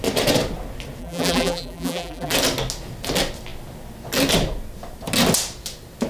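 Decorative gimp braid being ripped off the upholstered outside back of an antique chair: a series of short, irregular tearing and scraping pulls, roughly every half second to a second.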